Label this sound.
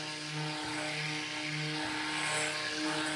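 immersion blender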